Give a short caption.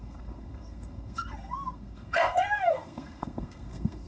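Two-week-old puppy whimpering.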